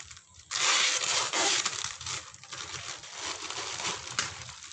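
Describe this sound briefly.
Plastic packaging bag crinkling and rustling as it is handled and pulled open.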